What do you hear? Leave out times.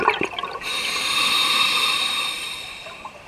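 Scuba diver breathing through a regulator underwater, in four slow cycles.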